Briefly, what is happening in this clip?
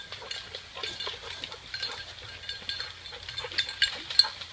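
Labrador retriever searching through dry leaf litter and brush: repeated crackling and rustling.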